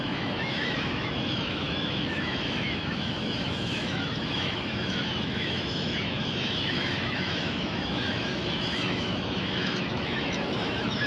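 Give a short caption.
Many distant birds calling at once over a steady hiss of open-air noise.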